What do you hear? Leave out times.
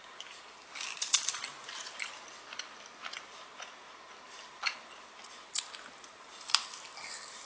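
Close-miked chewing of a mouthful of fresh spinach salad, the leaves crunching. Small clicks of a fork touch the plate.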